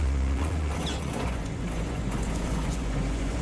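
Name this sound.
car engine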